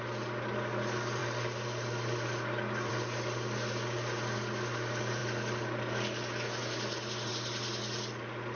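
150-grit sandpaper held against a wooden tankard blank spinning on a lathe: a steady rubbing hiss that breaks off briefly a few times as the paper lifts, over the steady hum of the lathe.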